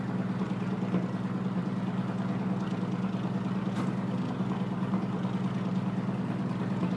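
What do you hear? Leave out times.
Heavy engine idling steadily, a deep even hum that holds without change throughout.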